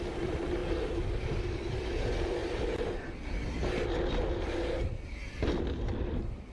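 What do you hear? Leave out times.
Mountain bike riding a dirt-jump line: tyres rolling on packed dirt and wind on the microphone, with the rear freehub buzzing steadily while coasting, cutting out briefly a few times.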